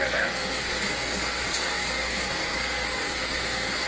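Steady hiss of room background noise, with a faint voice briefly at the start.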